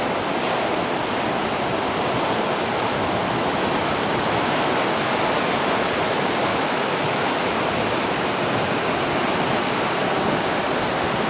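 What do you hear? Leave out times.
Ocean surf breaking and washing over a rocky shore: a steady rushing of waves.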